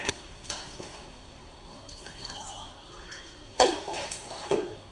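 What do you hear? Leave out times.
Aluminium stovetop moka pot being handled: a string of sharp metal clicks, knocks and clatters as its parts are twisted apart and set down on the counter.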